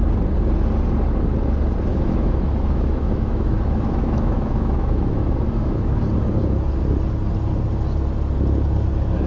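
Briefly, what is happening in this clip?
Cessna 172's four-cylinder piston engine and propeller running at low power, a steady loud drone heard from inside the cabin as the plane rolls along the runway.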